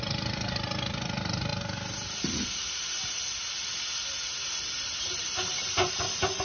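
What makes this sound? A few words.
steam engine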